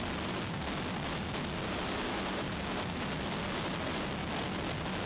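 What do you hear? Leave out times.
Loud, steady din of a packed festival street crowd.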